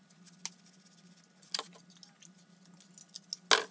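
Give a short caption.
Thin galvanized steel wire being twisted by hand and with needle-nose pliers, giving light scattered clicks and ticks, with two sharper clicks.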